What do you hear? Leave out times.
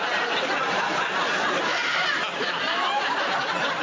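A large audience laughing, loud and sustained.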